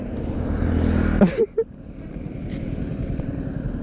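A bus passes close by on the highway, its engine and tyres loud for about a second and a half before the sound drops away suddenly. A fainter, steady traffic rumble follows.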